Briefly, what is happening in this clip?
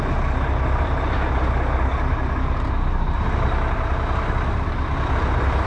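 Heavy goods vehicle's diesel engine running steadily at low speed while the lorry makes a tight turn, heard from inside the cab.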